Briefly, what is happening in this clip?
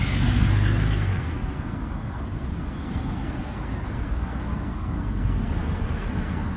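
Road traffic.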